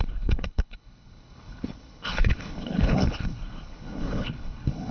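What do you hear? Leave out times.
A dog growling in play while tugging on a plush toy, with a few sharp knocks.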